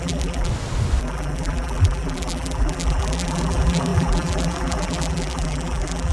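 Strong wind rushing past and buffeting the microphone: a steady hiss with irregular low gusts, swelling about halfway through.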